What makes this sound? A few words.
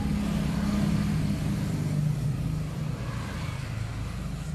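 vehicle engine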